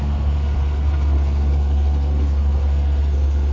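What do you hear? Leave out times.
Heavy truck's diesel engine droning steadily, heard inside the cab while driving.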